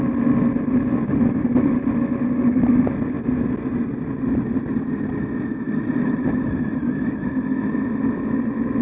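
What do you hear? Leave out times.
Triumph Tiger 800XC's three-cylinder engine running at low speed.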